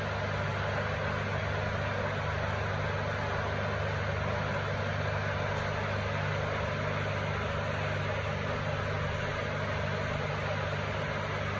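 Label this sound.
machine hum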